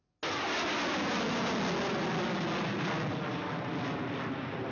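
Su-27 fighter's twin AL-31F turbofan engines heard in flight: loud, steady jet noise that starts abruptly about half a second in.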